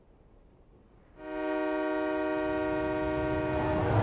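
A train whistle sounding one long, steady blast that starts about one and a half seconds in, after near silence.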